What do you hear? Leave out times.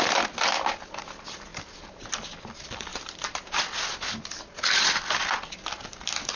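Art supplies handled in a cardboard box: plastic packaging crinkling in several loud bursts, between scattered light clicks and taps of markers, brushes and plastic cases knocking together and against the cardboard.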